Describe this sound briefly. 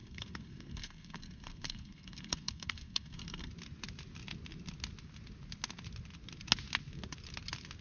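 Wood campfire crackling with irregular pops, while steel tools clink and canvas rustles as they are handled.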